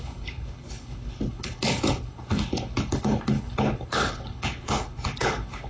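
A run of irregular soft clicks and taps close to the microphone, several a second, starting about one and a half seconds in.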